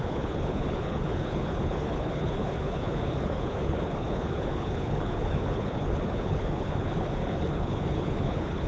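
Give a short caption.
Steady, even evening ambience by a lake, a constant hiss-like noise with a faint low hum at times and no distinct events.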